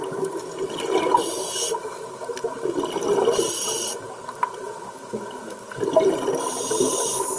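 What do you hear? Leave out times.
Underwater sound of a scuba diver breathing through a regulator.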